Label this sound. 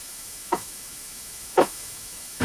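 taps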